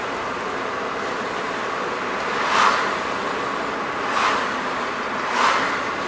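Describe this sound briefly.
Steady road and tyre noise of a car driving, heard from inside the cabin, with five brief louder swishes spread through it.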